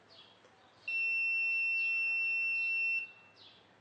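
The Arduino current monitor's transistor-driven buzzer gives one steady high beep of about two seconds, starting about a second in. It is the alarm for the measured AC current crossing the 0.2 amp threshold as another bulb is added to the load.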